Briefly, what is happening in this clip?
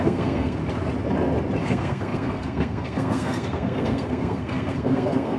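A train rolling on rails.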